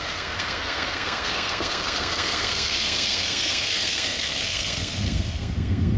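Outdoor wind noise: a hissing rush that swells in the middle and fades, with low wind rumble on the microphone coming back strongly near the end.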